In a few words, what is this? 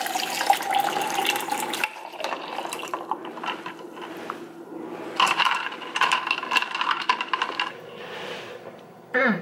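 pouring liquid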